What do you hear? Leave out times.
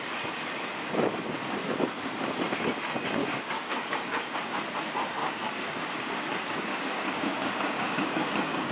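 Empty TTX double-stack well cars of a CN intermodal train rolling past.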